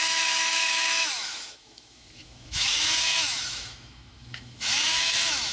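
Black+Decker cordless drill spinning a countersink bit to lightly taper the screw holes in a plastic grille-shutter actuator case. It makes three short runs of motor whine, each winding down in pitch as the trigger is let go.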